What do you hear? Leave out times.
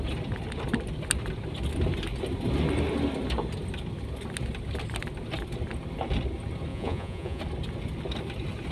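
Toyota Kijang driving over a rough gravel track, heard inside the cabin: a steady engine and tyre rumble with many sharp clicks and knocks from stones and rattling parts.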